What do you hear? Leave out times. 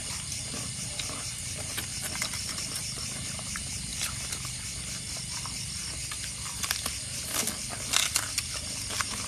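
Insects buzzing steadily at a high pitch, with irregular clicks and taps scattered through.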